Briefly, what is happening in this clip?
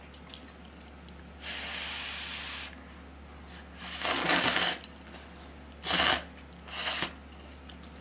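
Kalguksu noodles being slurped from the hot soup in several loud, short slurps, with chewing and small clicks of chopsticks and spoon between them.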